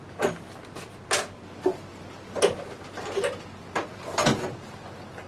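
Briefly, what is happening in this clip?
Scattered sharp clicks and knocks from hands working a boat blind's corner pin and R-clip on its pole.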